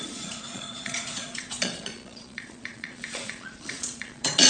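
Spoons and forks clinking and scraping on plates and serving dishes as people eat at a table, with a steady hum underneath. One louder sound comes near the end.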